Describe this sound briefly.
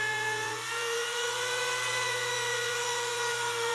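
Electric trim router running at full speed while its bit cuts a decorative pattern into a softwood board. Its high whine sags in pitch and recovers several times as the bit is pushed into the wood.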